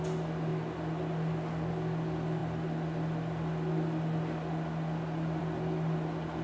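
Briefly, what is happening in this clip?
Steady low hum with a strong single pitch and a fainter higher tone above it. It runs on unchanged, with a few faint ticks now and then.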